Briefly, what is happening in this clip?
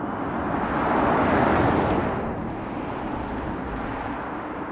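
Volvo C40 Recharge, a battery-electric car, driving past.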